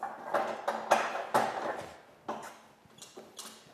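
Irregular scraping, rattling and a few sharp knocks as heavy gear is shifted and handled on a hard floor.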